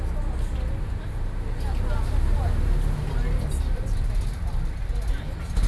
Keelung, Taiwan - Bus
inside the Bus, Sony PCM D50 + Soundman OKM II
24 June, 17:03